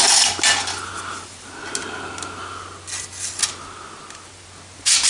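Metal handling noise as pliers work at the copper conductor strips in an aluminum track-light rail: a burst of clinks and rattles, then quieter scraping with a few light clicks, and more clattering near the end.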